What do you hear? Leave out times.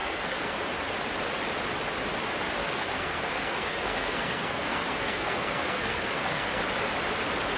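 Water rushing down a small cascade over a sloping stone spillway: a steady, even hiss of running water that fades in slowly and grows louder through most of the stretch.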